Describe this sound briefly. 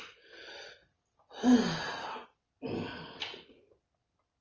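A person breathing out and sighing while eating, in three breathy bursts.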